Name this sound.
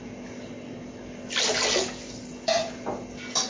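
pouring water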